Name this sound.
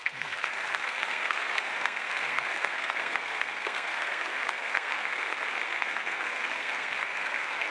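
applause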